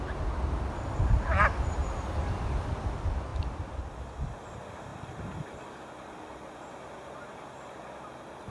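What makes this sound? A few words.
goose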